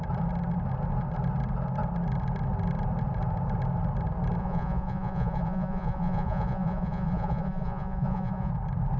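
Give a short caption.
1950 Dodge pickup truck's engine running hard and steady at racing speed, heard from a camera mounted on the truck, with road and wind rush mixed in.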